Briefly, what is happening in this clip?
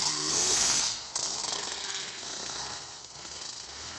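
Two-stroke KTM motocross bike engine revving hard.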